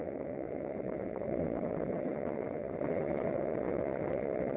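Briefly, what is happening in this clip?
Steady rushing noise of fast downhill skiing on groomed snow: wind over the camera microphone mixed with the skis carving.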